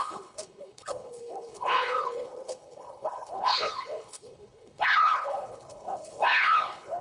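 Red fox calling: a series of five harsh barks, one about every one and a half seconds, each falling sharply in pitch, with quieter, lower yips between them.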